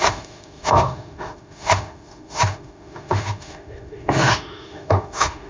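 Chef's knife chopping red onion on a wooden cutting board: single, uneven strokes about one a second, coming quicker near the end.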